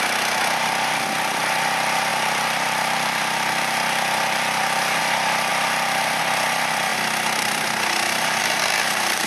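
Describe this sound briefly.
A log splitter's oversized 420cc, 15 HP gasoline engine running steadily, driving a 28 GPM two-stage hydraulic pump while a log is pushed onto the wedge.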